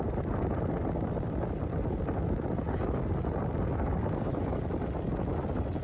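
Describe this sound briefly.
Steady low road and wind noise inside a moving car's cabin, a constant rumble with no change in level.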